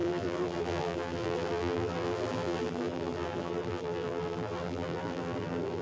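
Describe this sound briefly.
Several dirt-track modified street race cars running hard around the oval, their engines wavering in pitch as they go through the turns.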